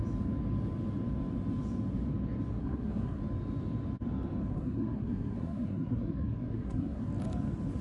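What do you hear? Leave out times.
Oslo Metro train running uphill, heard from inside the carriage.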